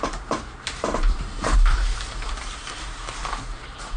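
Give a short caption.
Trading-card packaging crinkling and tearing as it is handled, with scattered light clicks and taps.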